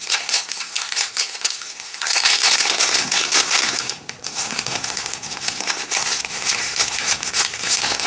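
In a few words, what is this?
plastic packaging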